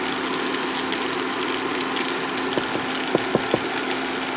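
Butter and oil sizzling in a frying pan on an induction cooktop, over a steady hum from the cooktop. A few light clicks come about three seconds in.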